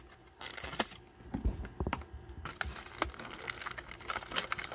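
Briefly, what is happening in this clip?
Clear plastic blister crinkling and cardboard backing card tearing as a diecast car is freed from its Johnny Lightning blister pack.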